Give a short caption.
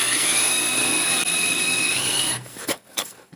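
Cordless drill boring a wide hole through an MDF template: a short blip of the trigger.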